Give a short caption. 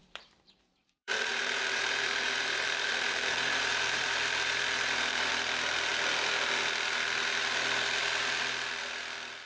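An electric drill clamped in a homemade wooden drill press stand, its motor running with a steady whine while a board is worked under the bit.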